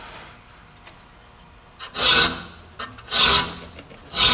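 A hand file rasping across the steel teeth of a 7-points-per-inch handsaw in a vise, heavily reshaping them. It makes three separate strokes roughly a second apart, starting about one and a half seconds in.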